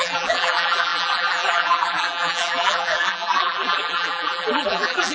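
Several people laughing and chuckling at once, a steady mass of laughter.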